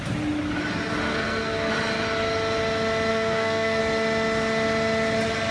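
Fully automatic horizontal hydraulic baler with its feed conveyor running: a steady mechanical din carrying a whine of several steady tones, which shift and settle about half a second in.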